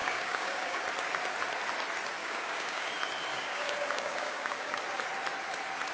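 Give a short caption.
A large audience giving sustained applause, a standing ovation of many people clapping, slowly tapering off, with a few short whoops or calls over it.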